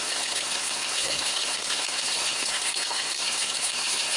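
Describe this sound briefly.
Stationary exercise bike being pedalled, its drive and flywheel making a fast, even mechanical ticking.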